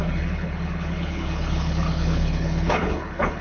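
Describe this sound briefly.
Backhoe diesel engine running steadily as the hydraulic boom and bucket work, pulling harder in several surges. Sharp metal clanks come from the boom and bucket.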